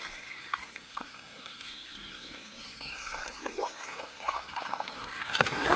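River water running in a faint steady wash, with small clicks and thin high chirps over it. A louder rush of noise rises near the end.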